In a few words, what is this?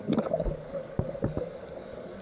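scuba bubbles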